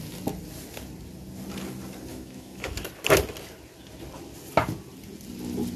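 A few sharp knocks and thumps, as of wood being bumped while moving through a shed, over a faint low hum. The loudest knock comes a little past halfway, with another sharp click about a second and a half later.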